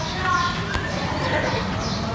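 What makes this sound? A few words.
voices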